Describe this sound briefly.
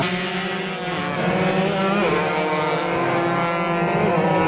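Several 120cc two-stroke underbone racing motorcycles at full throttle, their engine notes rising and falling and overlapping as they pass.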